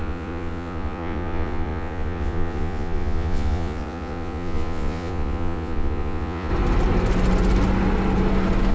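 New Case IH Steiger 580 four-wheel-drive tractor driving down a gravel road, heard from inside the cab: a steady engine drone with tyre and road rumble.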